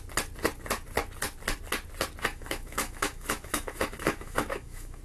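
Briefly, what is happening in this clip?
A deck of tarot cards being shuffled by hand.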